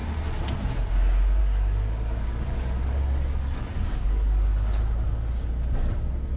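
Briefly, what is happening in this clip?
Scania S500 truck engine heard from inside the cab, a steady low drone as the truck pulls away through a toll lane, with a few light clicks and knocks from the cab.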